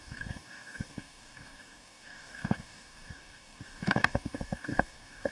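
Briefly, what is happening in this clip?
Muffled, irregular thuds, scuffs and rubbing of a body-mounted GoPro in its housing as a climber scrambles over rock.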